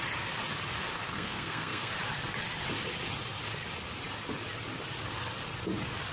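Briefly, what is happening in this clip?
Marinated chicken pieces dropped from a steel bowl into hot oil and fried onions in a nonstick pan.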